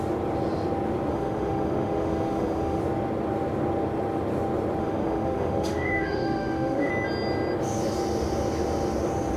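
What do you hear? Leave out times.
Diesel railcar's engine idling with a steady hum, heard inside the passenger cabin while the train stands still.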